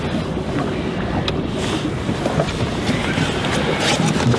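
Wind and water noise around a small aluminium fishing boat, with a few light knocks, the loudest a thump near the end.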